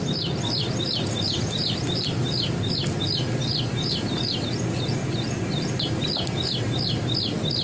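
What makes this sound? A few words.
bird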